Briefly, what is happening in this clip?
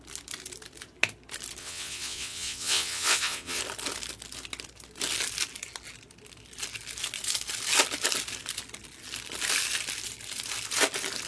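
Plastic wrapping on 2024 Bowman baseball card boxes and packs crinkling and tearing in irregular bursts as it is opened by hand.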